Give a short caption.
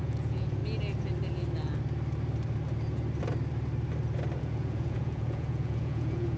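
A small motorhome's engine running at a steady cruise, heard from inside the cab, with a steady hum under even road and rain noise.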